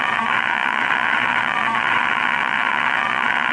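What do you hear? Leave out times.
Receiver audio of a 2400-baud RTTY data signal from a high-altitude balloon flight computer.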